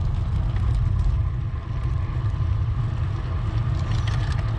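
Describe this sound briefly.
Steady low rumble of wind buffeting the microphone of a handlebar-mounted action camera on a moving bicycle.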